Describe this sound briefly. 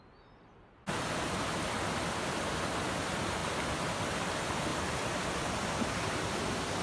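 A fast mountain creek rushing.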